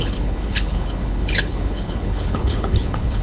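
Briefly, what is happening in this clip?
A precision screwdriver turning a tiny screw into the opened remote controller's metal frame: a series of irregular light clicks and ticks.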